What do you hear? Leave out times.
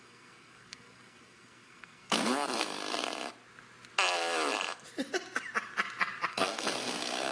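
T.J. Wisemen Remote Controlled Fart Machine No. 2 playing a series of recorded fart sounds through its speaker, about eight of them with short gaps between. Most are drawn out and waver in pitch, one is a rapid sputter, and the last is brief.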